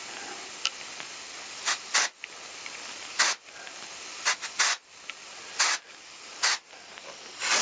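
Compressed-air blow gun giving a series of short, sharp blasts of hissing air through a carburettor's brass main jet body to clear it of blockages.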